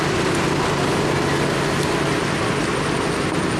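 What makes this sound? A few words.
vehicle engine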